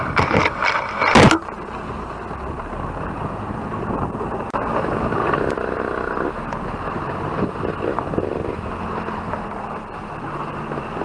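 An off-road vehicle driving over a rough dirt track, heard through a camera mounted on its spare wheel: a steady rumble. About half a second to a second in come a few sharp knocks, the last one the loudest, like hard jolts over the bumps.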